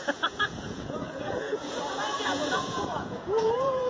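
Mostly voices: short bursts of laughter near the start and a long drawn-out call near the end that rises and then falls, over steady background chatter and noise.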